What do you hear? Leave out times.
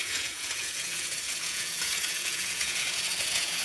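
Plarail battery-powered toy trains, a 400 series Shinkansen and an E4 series Max, running on plastic track: a steady whirring, rattling motor-and-gear noise with clicking wheels. It swells louder several times as a train passes close by.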